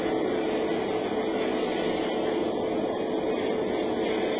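Steady hum and hiss of an airbrushing setup running: a motor holding one constant tone under a continuous rush of air as paint is sprayed.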